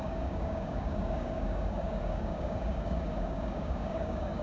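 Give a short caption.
Doha Metro train running at speed, heard from inside the front car: a steady rumble of wheels on rail with a steady hum.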